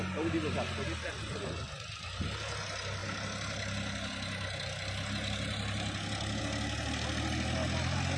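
Farmtrac 6042 tractor's diesel engine running at a steady speed while it pulls a rotary tiller through mud, getting gradually louder.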